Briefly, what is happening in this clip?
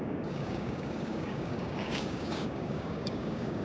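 Steady wind rushing over the microphone.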